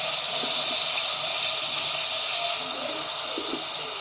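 Raw mutton pieces with ginger-garlic paste sizzling steadily in hot oil in a pot.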